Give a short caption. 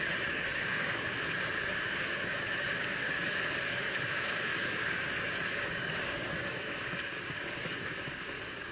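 Husaberg enduro motorcycle engine running under way on a rough gravel track, heard from a camera mounted on the bike.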